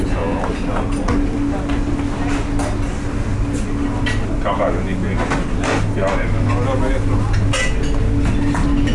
On the Femern Bælt, a strait separating Germany (town Puttgarden) to Denmark (town Rødby). The link is made by a ferry. Walking into the boat, some various sounds of the rooms. All the bottles placed in the shops vibrate !